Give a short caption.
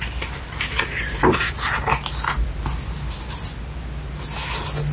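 Paper label sticker sheets being handled: faint, scattered taps and light rustles as sheets are picked up and set down.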